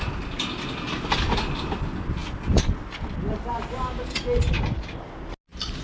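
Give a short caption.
Knocks and clatter of building work at a concrete column's metal formwork, with men's voices.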